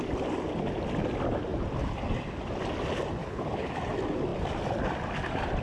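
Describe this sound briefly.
Wind rumbling on the microphone over a steady wash of surf and moving water.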